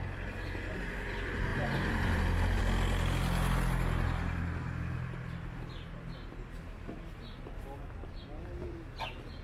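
A motor vehicle passing on the road alongside, its engine rumble and road noise swelling to a peak about two and a half to three and a half seconds in and then fading away. Short bird chirps follow in the second half.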